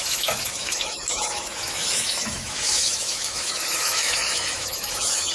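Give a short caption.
Batter-coated plantains sizzling in hot oil in a frying pan, with a few short knocks of a spatula against the pan as they are turned.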